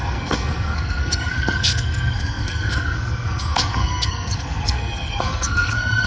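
Tennis ball struck by racket strings: a sharp pop about half a second in as the serve is hit, and a louder one about three and a half seconds in on a forehand, with fainter hits from the far end of the court. A siren wails slowly up and down in the background throughout.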